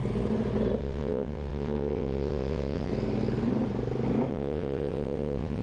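Motorcycle engines running in slow, congested traffic: a steady engine hum with a few small rises and falls in revs.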